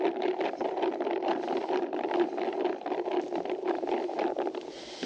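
Baits rattling as they are shaken in a container to coat them with booster liquid, a dense run of clicks over a steady background drone.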